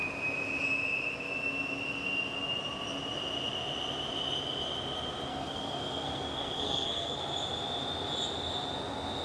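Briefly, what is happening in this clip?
A 3000 kW six-pole slip-ring induction motor running up to speed under a soft start. Loud, steady rushing noise carries several whines that climb slowly and evenly in pitch as the rotor accelerates toward its 993 rpm maximum; the highest whine is the strongest.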